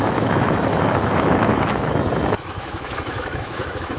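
Motorcycle running on the move, with wind rushing on the microphone. About two and a half seconds in it cuts off suddenly to a quieter, lower engine sound.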